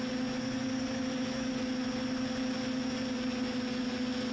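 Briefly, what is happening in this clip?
DJI F450 quadcopter's brushless motors and propellers whining steadily in forward flight, heard up close from a camera mounted on the airframe.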